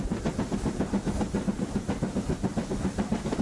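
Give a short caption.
Steam-hauled train behind BR Standard Class 7 'Britannia' Pacific 70013 Oliver Cromwell running along the line, heard from the carriages: a steady rumble with a fast, even clatter and steam hiss.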